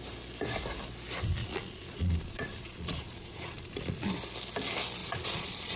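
Rice and vegetables frying in butter, sizzling while being stirred, with scattered scrapes and knocks of the stirring utensil against the pan.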